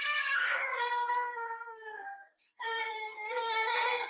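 A toddler crying in two long, high wails with a short break about two and a half seconds in, upset over hurt toes.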